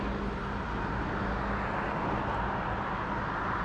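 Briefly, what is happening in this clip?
Fire department paramedic sirens wailing, gliding down.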